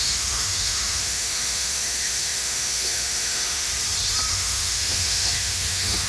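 Steady outdoor background hiss with a low rumble underneath, and no clear event standing out.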